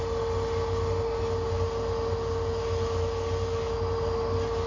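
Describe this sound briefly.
Laser cutter running as it engraves a wooden sheet: a steady machine drone with a constant mid-pitched hum over a low hum and a blower-like hiss.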